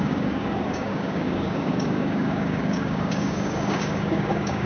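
City street noise: a steady low engine hum over a traffic rumble, with a few short high ticks.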